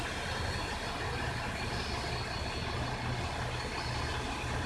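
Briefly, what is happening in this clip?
A steady low rumble, with a faint thin high whine that fades in and out: the distant electric motor and propeller of a small RC model plane in flight.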